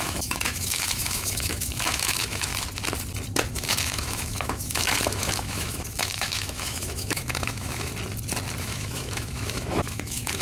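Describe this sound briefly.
Blocks of dyed chalk crushed and crumbled in the hands: a dense, irregular run of crisp crunches and crackles as the chalk breaks apart into powder.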